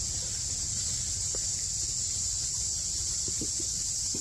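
Steady, high-pitched chorus of insects chirring without a break, with a few faint short knocks.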